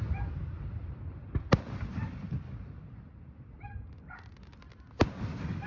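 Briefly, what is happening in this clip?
Aerial firework shells bursting.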